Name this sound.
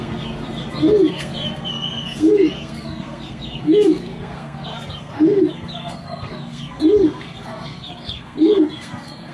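pigeon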